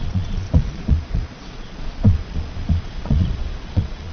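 Small waves slapping against the plastic hull of a sit-on-top kayak: irregular low knocks, two or three a second.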